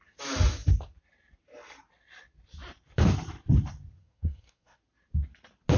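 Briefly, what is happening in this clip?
Kicks and punches landing on a freestanding punching bag: a string of about eight dull thuds at irregular gaps.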